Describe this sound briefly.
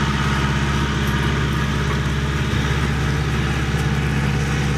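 Tractor engine running steadily at a constant speed.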